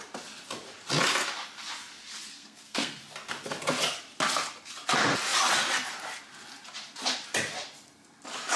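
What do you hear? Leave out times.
Unpacking a blender: cardboard box flaps opened and inner cardboard pieces handled, parts lifted out with light knocks, and plastic wrapping rustling. Irregular rustles and clunks, with brief pauses between them.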